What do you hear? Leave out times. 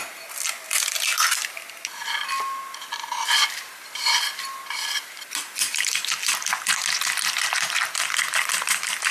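A utensil clinking against glass mixing bowls.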